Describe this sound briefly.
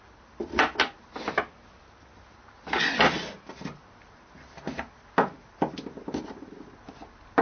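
Aluminium bench dogs with red collars knocking and clicking as they are set into and lifted out of the dog holes of a plywood workbench top, with a wooden board sliding and rubbing on the plywood as it is pushed against them. The knocks are sharp and scattered; the rubs are short scraping sounds between them.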